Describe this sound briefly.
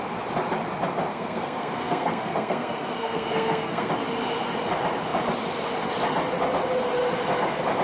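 Tokaido Shinkansen 700 series train running past, a continuous rumble of wheels on rail with short, regular clacks and faint squealing tones.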